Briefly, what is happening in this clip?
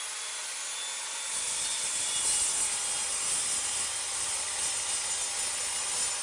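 Evolution chop saw cutting aluminium bar: after a few light knocks.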